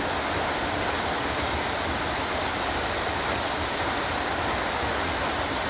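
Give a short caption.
Steady outdoor ambience: an even high-pitched hiss over a low rumble, with no distinct calls or knocks.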